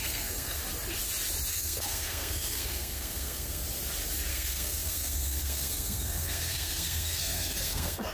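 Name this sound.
hiss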